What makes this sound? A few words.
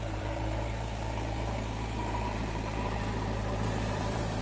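diesel engine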